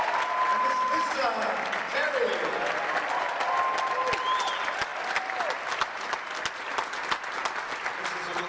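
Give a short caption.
Concert audience applauding, with voices calling out over the clapping, just after a jazz number ends.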